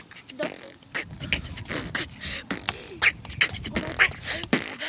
Soldiner Kiez, Wedding, Berlin, Deutschland - Wollankstraße 57A-D, Berlin - Beatbox battle by Toni and Roberto
Wollankstraße 57A-D, Berlin - Beatbox battle by Toni and Roberto.
In the course of recording I was interrupted by Roberto, Toni and Tyson, three yound teenagers from the neigbourhood. Two of them turned out to be astonishingly skilled beat box artists who immediately engaged in a 'beatbox battle'.
[I used the Hi-MD-recorder Sony MZ-NH900 with external microphone Beyerdynamic MCE 82]